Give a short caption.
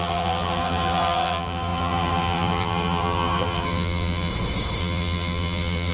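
TEP60 diesel passenger locomotive heard from inside the driver's cab.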